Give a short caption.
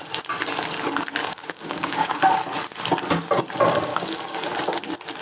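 Potatoes sizzling as they fry in hot oil in a kadai. A perforated steel skimmer scrapes and clinks against the pan in short strikes as it turns the potatoes and lifts them out.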